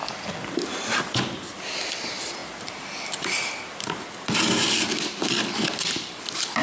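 Scissors snipping and scraping at the plastic shrink-wrap on a cardboard box, with scattered clicks and crinkles of the film, busiest about halfway through.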